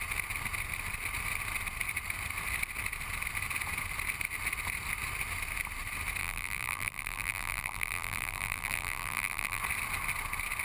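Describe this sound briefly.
Steady road and wind noise on a car's outside-mounted camera at driving speed: tyres rolling on asphalt with a low rumble and rushing air over the microphone housing.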